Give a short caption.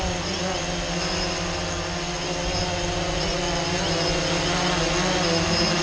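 DJI Phantom quadcopter drone hovering and coming in close, its propeller buzz growing louder.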